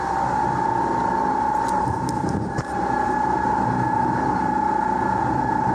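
2008 Mepaco dual ribbon blender running empty, its electric drive turning the stainless ribbon agitators with a steady machine hum and a high whine.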